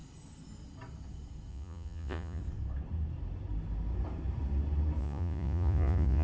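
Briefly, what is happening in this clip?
Keifuku Randen tram car 631 at departure.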